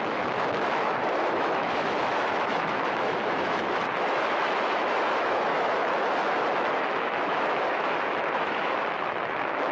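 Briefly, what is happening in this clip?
Steady rushing wind and road noise from a moving vehicle, heard from on board as it drives along a paved highway.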